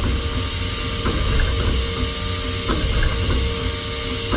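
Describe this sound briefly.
Five-axis CNC machining centre running while milling a small aluminium engine block: a steady whine over a low rumble.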